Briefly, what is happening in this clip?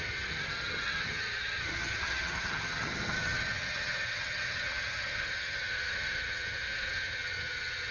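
Electric motors and propellers of a small multirotor camera drone, heard up close from its own onboard camera: a steady whine made of several tones that drift slightly in pitch as the motors adjust.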